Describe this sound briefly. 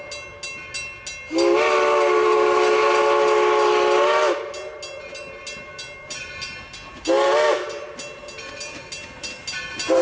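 Grade-crossing bell dinging in a steady, rapid rhythm as the crossing activates. Over it a steam locomotive's chime whistle blows the crossing signal.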